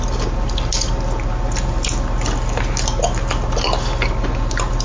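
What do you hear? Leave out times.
Close-miked eating of ice cream: soft mouth and chewing sounds, with scattered small clicks and taps of plastic spoons scraping paper ice cream cups.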